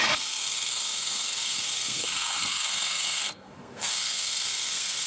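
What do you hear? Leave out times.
Cordless drill running in reverse, spinning a reel mower's blade reel through a socket on its shaft. The blades are coated in valve grinding compound and lap against the bed bar to sharpen. A few short trigger pulses come first.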